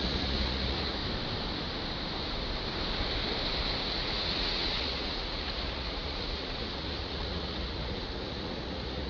宜灣, Taitung County - sound of the waves
sound of the waves
Taitung County, Taiwan, 8 September 2014